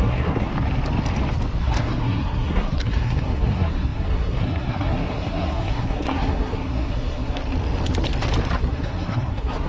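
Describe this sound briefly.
Wind rushing over an action camera's microphone on a fast mountain-bike descent, with frequent knocks and rattles from the bike over rough trail.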